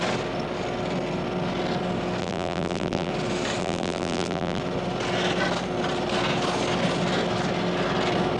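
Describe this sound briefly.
Steady mechanical hum with a noisy wash over it, running evenly without a break.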